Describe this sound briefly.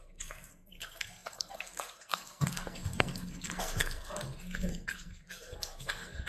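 A dog chewing and gnawing a meaty pork bone: irregular wet smacking and licking with scattered sharp clicks and crunches.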